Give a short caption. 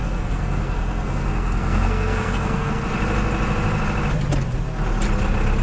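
IHC 745 tractor's diesel engine running under way, heard from inside the cab.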